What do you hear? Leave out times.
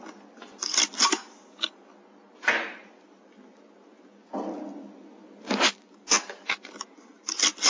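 Weihrauch HW100 .22 PCP air rifle in use: a run of about a dozen sharp clicks and snaps, bunched in clusters, a few with a short decaying tail.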